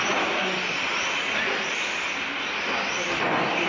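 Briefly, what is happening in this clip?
1/10-scale electric RC touring cars with 17.5-turn brushless motors racing, giving a steady high-pitched whine of motors and tyres.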